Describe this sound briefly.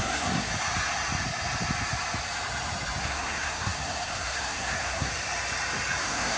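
Car wash vacuum running steadily through its hose, a continuous rushing suction noise.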